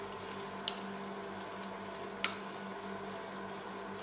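Metal spatulas spreading ice cream mix on the chilled steel pan of a rolled-ice-cream machine, with two sharp metal clicks as they tap the plate, the louder one past the middle. Under it runs the machine's steady refrigeration hum.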